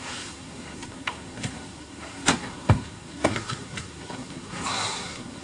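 A few scattered light knocks and clicks of plumbing parts and tools being handled, the loudest a little past two and a half seconds in, with a short rustle around four and a half seconds in.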